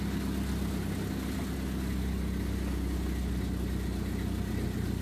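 Outrigger fishing boat's engine running steadily at a low, even idle.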